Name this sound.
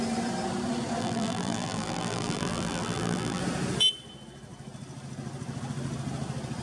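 traffic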